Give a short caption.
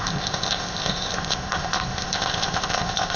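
Screwdriver working the bottom-cover screws out of an Intel NUC mini PC: faint, irregular small clicks and ticks of metal on metal.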